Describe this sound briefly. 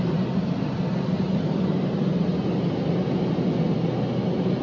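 Light aircraft's engine and propeller droning steadily in flight, heard from inside the cockpit.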